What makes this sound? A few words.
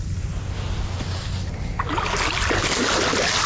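fish splashing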